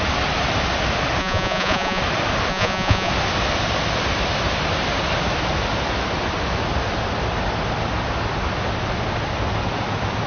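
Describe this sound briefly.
Waterfall cascading over rocks.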